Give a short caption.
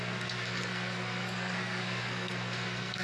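Steady hum of a food dehydrator's fan and motor running, an even low drone under a soft airy whir, with a few faint light taps as apricot halves are set on the wire drying rack.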